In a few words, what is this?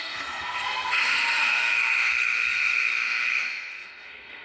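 scoreboard horn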